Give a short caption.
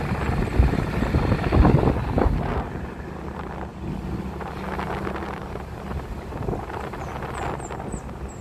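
Road and wind noise of a moving vehicle.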